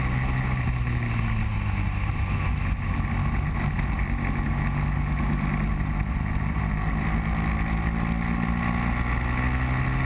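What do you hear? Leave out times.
Racing kart engine running at speed, heard onboard.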